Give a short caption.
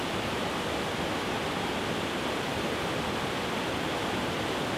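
A river pouring over low rocky falls and cascades: a steady, unbroken rush of water.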